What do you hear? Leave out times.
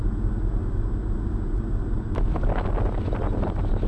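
Car driving on a gravel road, heard from inside the cabin: a steady low rumble of engine and tyres on gravel.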